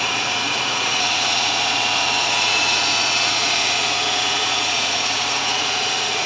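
A woodworking power tool running steadily with an even, high-pitched whir.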